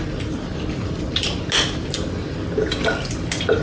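Snow crab leg shells cracking and snapping as they are broken open by hand: a few short, sharp cracks, the loudest just under two seconds in, with softer clicks and handling sounds in between.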